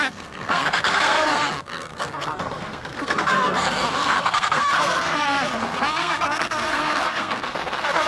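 Adélie penguin colony calling: a dense chorus of many overlapping, wavering squawks.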